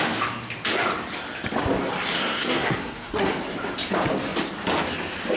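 Boots wading through shallow water on a mine tunnel floor, splashing at each step, about one step a second.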